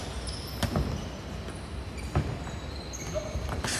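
Boxing sparring: several sharp thuds of gloved punches and footwork on the ring canvas, the loudest near the end, with short high squeaks of athletic shoes.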